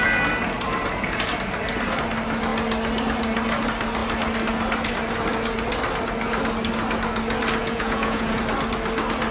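Wheels of two rolling suitcases rumbling along a walkway floor, with many quick irregular clicks, over a steady low hum.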